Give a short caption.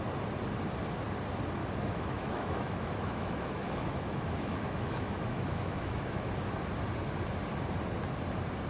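Steady rushing noise of ocean surf and breaking waves, mixed with wind on the microphone, even in level throughout.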